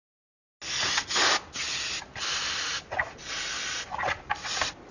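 Aerosol can of all-purpose cleaning spray hissing in a series of short bursts onto a dismantled brake caliper to clean it, starting about half a second in and stopping shortly before the end.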